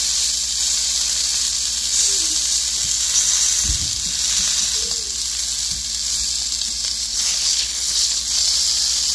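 Walleye fillets sizzling steadily in a hot cast iron skillet, seared in the oil already on the fish. A low thump comes about three and a half seconds in.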